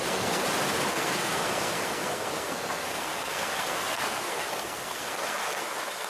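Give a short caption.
Ocean surf washing, a steady wash of wave noise that slowly fades out.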